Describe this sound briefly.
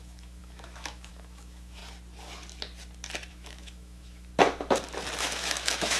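Light taps and handling of small cosmetic packaging.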